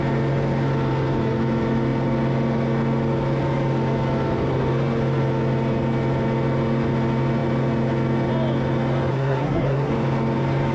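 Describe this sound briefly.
Ski-Doo snowmobile engine running at a steady high throttle while skipping across open water.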